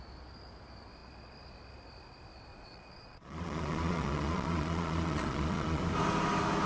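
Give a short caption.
Refrigeration unit of a produce-laden trailer running steadily on plug-in electric power instead of diesel.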